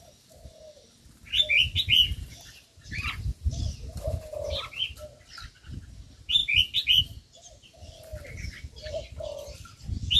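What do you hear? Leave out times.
Aviary birds.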